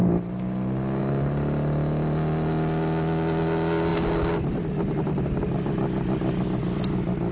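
Motorcycle engine heard from the passenger seat while riding, its note rising slightly in pitch as the bike pulls along in gear. About halfway through the steady note gives way to a rougher, choppier running.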